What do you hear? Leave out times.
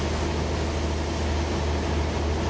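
Sawmill machinery running steadily with a deep, even hum, not cutting.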